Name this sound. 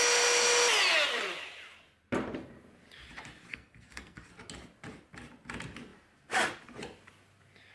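router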